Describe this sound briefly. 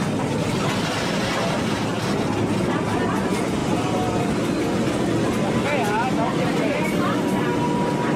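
Kuranda Scenic Railway train running, a steady loud rumble and rattle of carriage wheels on the rails heard from aboard a carriage.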